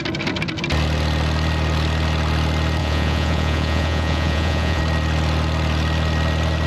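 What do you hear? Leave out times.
IH Farmall 460 tractor engine running steadily while pulling a manure spreader.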